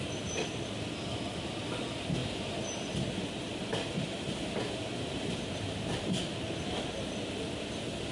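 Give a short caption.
Container freight wagons rolling past on steel rails.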